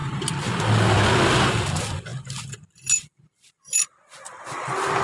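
A vehicle passing, its noise swelling and then fading over the first two seconds. In the quiet that follows come two sharp metallic clinks of small metal parts about a second apart, and near the end another vehicle's noise builds up.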